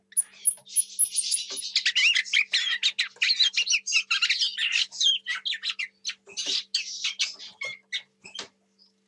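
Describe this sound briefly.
Lesser whitethroat singing a long, rapid warble of short notes.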